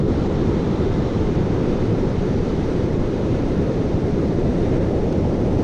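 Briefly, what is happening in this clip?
Ocean surf breaking in a steady, low rush of whitewater, with wind blowing across the microphone.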